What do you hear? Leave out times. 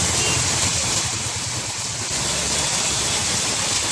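Heavy rain hissing steadily on a flooded road, with traffic driving through the water.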